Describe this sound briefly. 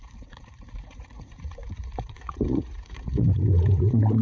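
Sea water churning and gurgling around a camera held underwater, a muffled low rumble.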